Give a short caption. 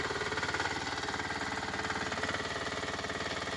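Mini power tiller's engine running steadily as the tiller churns soil between sugarcane rows.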